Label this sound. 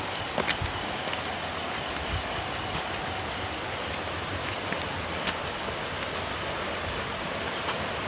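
insects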